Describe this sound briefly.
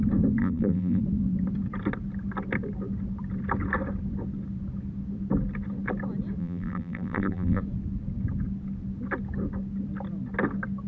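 Small waves slapping against a plastic kayak hull, with irregular knocks and clicks, over a low rumble of water and wind.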